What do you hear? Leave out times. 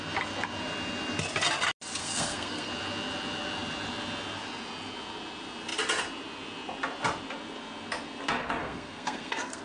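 Scattered knocks and clatter of dishes and utensils being handled at a kitchen sink, over a steady background hum.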